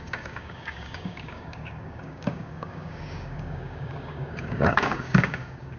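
The plastic housing of a Blue Gizmo BG32 infrared thermometer being handled and pried at by hand: scattered light clicks and plastic creaks, with a louder crackling, creaking cluster about four and a half seconds in. The case is not coming apart, likely because it is glued.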